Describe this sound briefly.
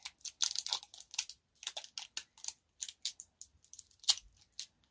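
Thin plastic wrapping on a small toy capsule crinkling and tearing under a child's fingers as it is peeled open.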